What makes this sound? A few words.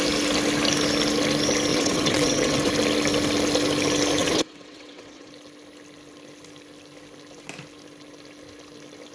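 frying food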